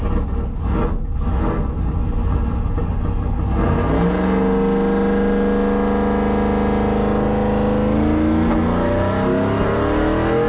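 Stock naturally aspirated race-truck engine heard from inside the cab. It runs unevenly at low revs, then about four seconds in goes to full throttle for a drag-strip launch, holding a strong note that climbs slowly. The note shifts about eight seconds in and climbs again.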